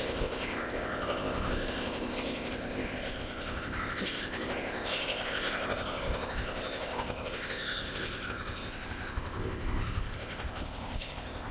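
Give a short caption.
Passenger train running behind Beyer-Garratt steam locomotive 6029, heard from an open carriage window. Steady wheel-on-rail noise from the carriages, with the locomotive working ahead.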